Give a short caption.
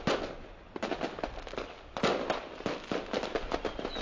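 Fireworks going off densely: rapid crackling and bangs.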